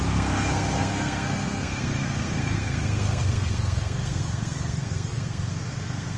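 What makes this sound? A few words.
background noise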